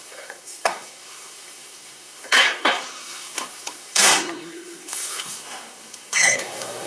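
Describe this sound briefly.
Rival countertop microwave being worked: clunks and clicks as the door is shut and the keypad pressed, a short beep.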